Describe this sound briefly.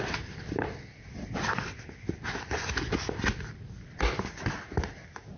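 Scored polypropylene plastic sheet being bent and folded by hand along its score lines: irregular sharp clicks and crackles as the plastic flexes and snaps into the crease.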